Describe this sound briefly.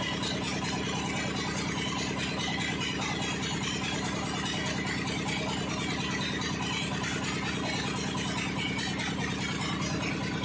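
An engine idling steadily, with an even, rapid pulsing and a constant hum that do not change.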